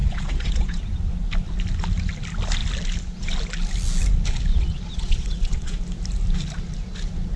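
A hooked fish splashing at the surface beside a boat, then a landing net dipped through the water and lifted out with water pouring and dripping off it, over a steady low rumble.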